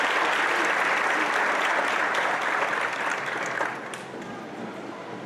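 Audience applauding in an auditorium, dying away about four seconds in.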